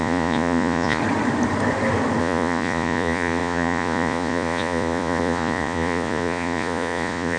Recorded with a Sound Devices MixPre-3 and a stereo pair of JrF hydrophones.